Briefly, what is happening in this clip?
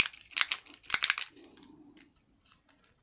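Small plastic alcohol ink bottles handled on a craft mat.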